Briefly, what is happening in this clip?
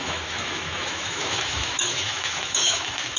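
Fish, onions and chillies frying in a steel kadai, sizzling steadily while a steel spatula stirs them.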